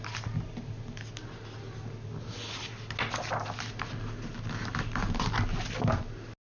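Paper pages of a picture book turned by hand, rustling with scattered small clicks, one sharper snap about three seconds in and a louder knock near the end. The sound then cuts out suddenly.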